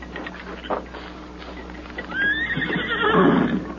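A horse whinnying: one long, wavering call that starts about two seconds in, after a few faint hoof knocks.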